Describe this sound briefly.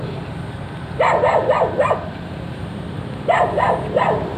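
A dog barking in short runs of quick barks, several times over, above a steady low background noise.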